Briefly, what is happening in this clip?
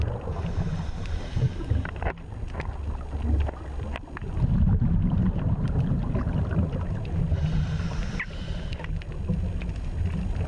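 Scuba regulator breathing underwater, heard through the camera housing.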